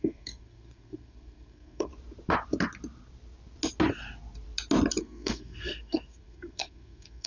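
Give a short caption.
Irregular faint clicks and taps, a few at a time with pauses between, from a metal spudger and fingertips working inside an opened smartphone: connectors popping off and the main board being pried up and lifted out of the frame.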